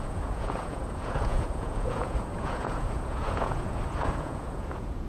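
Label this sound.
footsteps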